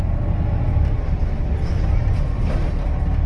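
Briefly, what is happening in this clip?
Inside an Irisbus Crealis city bus under way.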